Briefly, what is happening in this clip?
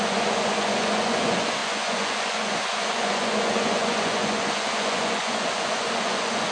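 Steady mechanical whirring hum over a broad hiss, unchanging throughout, typical of small electric motors and spinning propellers.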